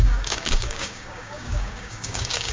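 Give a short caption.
Foil trading-card pack wrapper crinkling as it is torn open and handled, with cards being handled alongside it.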